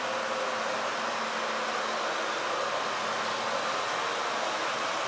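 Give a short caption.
Steady rushing noise with a faint low hum, unchanging throughout.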